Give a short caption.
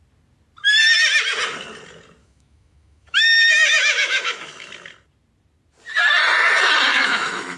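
Horses neighing.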